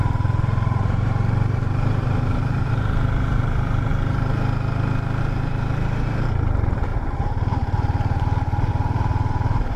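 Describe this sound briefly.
Motorcycle engine running steadily while riding, its note shifting a few times along the way.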